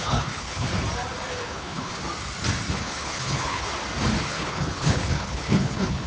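2WD radio-control off-road buggies racing on a turf track: motors whining and tyres running, with a few sharp knocks from the cars striking jumps or the track edges.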